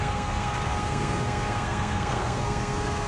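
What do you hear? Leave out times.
Model airplane's motor and propeller running at a steady, unchanging pitch, heard from a camera mounted on the plane in flight, with wind rushing over the microphone.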